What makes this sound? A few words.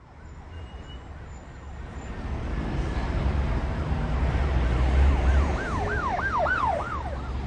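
siren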